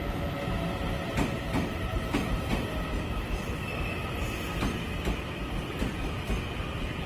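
Electric trains standing at a station platform, with an EMU900 electric multiple unit alongside. A steady low rumble carries a steady high whine, with light clicks about every half second.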